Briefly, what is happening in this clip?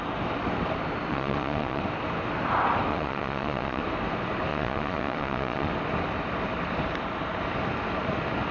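2017 BMW R1200RT boxer-twin motorcycle cruising at a steady road speed: a steady run of engine, wind and road noise.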